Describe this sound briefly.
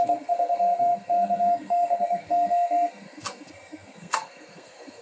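Morse code sent as CW.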